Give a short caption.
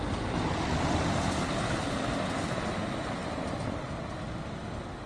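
Motor vehicle passing on a street.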